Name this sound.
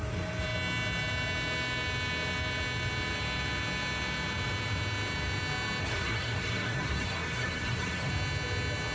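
TIG welding arc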